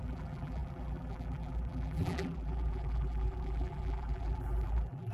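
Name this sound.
garbage truck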